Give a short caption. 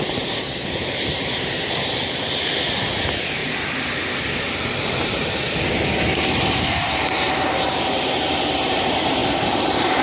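Jet airliner noise on an airport apron.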